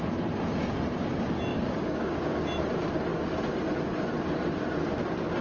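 Steady running noise of a locomotive under way, heard from inside the driver's cab.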